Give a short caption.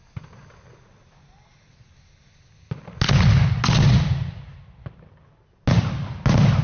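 A volley of three 3-inch (75 mm) Klasek chrysanthemum aerial shells going off.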